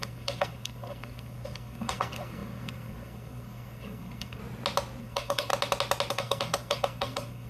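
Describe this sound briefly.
Plastic navigation buttons on a Jumper T12 radio transmitter clicking as its menus are paged and scrolled: a few single presses.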